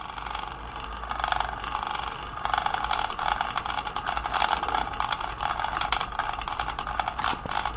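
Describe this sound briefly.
Steady buzzing of a small motor running continuously.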